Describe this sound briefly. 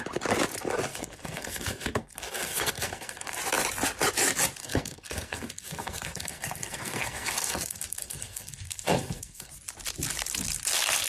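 A cardboard hanger box of Topps baseball cards being torn open and the plastic wrapping around its stack of cards crinkling.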